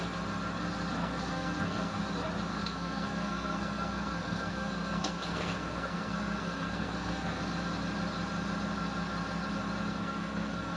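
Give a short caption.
Fishing boat's machinery (engine and deck line hauler) running with a steady drone and several unchanging tones, with a few faint clicks.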